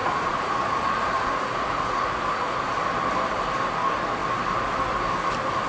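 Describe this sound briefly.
Steady background hum.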